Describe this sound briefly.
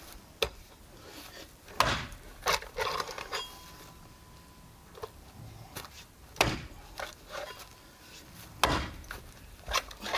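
An axe chopping through a pig's head on a wooden stump chopping block: a series of heavy, irregularly spaced chops into bone, with a few lighter knocks between them.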